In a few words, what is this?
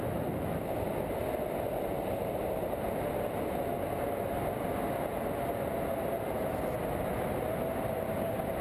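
wind noise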